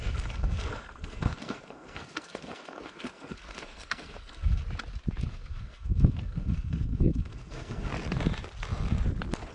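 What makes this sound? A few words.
footsteps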